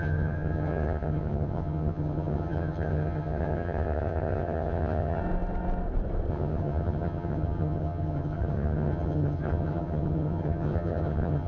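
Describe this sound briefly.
Toyota Celica rally car's engine heard from inside the cabin, revving hard up through the gears. The pitch climbs again and again and drops back at each shift, with a few falls and recoveries as it slows for corners.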